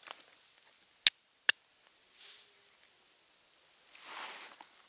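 Flint and steel: a C-shaped carbon-steel striker struck against a flint to throw sparks into tinder. Two sharp clicks just under half a second apart, with softer scraping strikes before and after and a longer scrape near the end.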